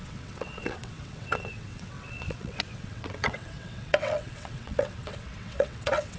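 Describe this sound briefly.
Spatula scraping and tapping in a frying pan as chopped garlic fries, with a low sizzle beneath; the clicks and scrapes come irregularly. Short high chirps recur now and then.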